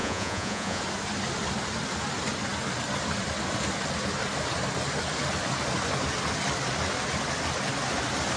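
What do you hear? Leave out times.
Rushing water of a nearby stream and waterfall, a steady, even rush without breaks.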